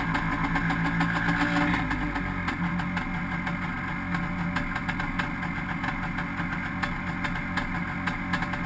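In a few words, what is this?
dune buggy engine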